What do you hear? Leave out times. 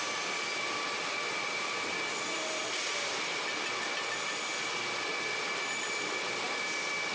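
Steady machinery noise: an even hiss with a steady high whine running through it.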